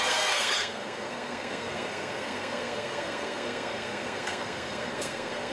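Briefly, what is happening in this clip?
Steady whir of a workshop fan moving air, with a few light metallic clicks as a stick-welding electrode holder is handled.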